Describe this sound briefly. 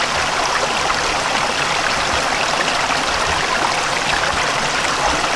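Small shallow stream flowing over rocks.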